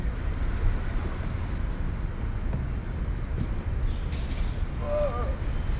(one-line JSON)
{"title": "群賢公園, Taipei city - Sitting next to the park", "date": "2012-11-12 13:56:00", "latitude": "25.03", "longitude": "121.55", "altitude": "20", "timezone": "Asia/Taipei"}